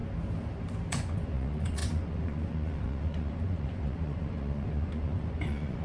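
Crab-leg shells cracking and snapping as they are broken open by hand: a few sharp clicks about a second and one and a half seconds in and again near the end, over a steady low hum.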